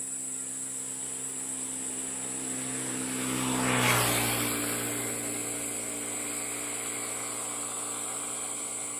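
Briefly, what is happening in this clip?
A steady, high-pitched drone of evening insects such as cicadas or crickets.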